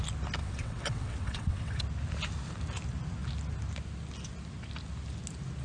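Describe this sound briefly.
A person chewing and tearing at grilled chicken.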